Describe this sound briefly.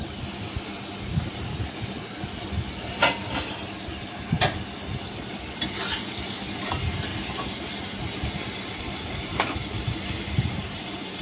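Fish and potato pieces sizzling as they fry in oil in a pan.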